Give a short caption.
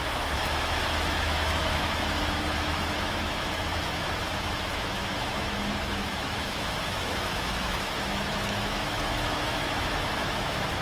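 Steady rain falling and pattering on a corrugated roof and leaves.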